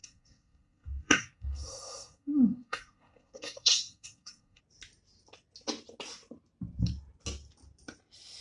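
Close-up eating sounds: sharp wet lip smacks and chewing clicks at irregular intervals, with a couple of short hissing sucks, as rice and fish are eaten by hand.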